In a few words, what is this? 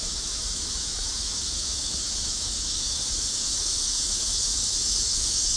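insects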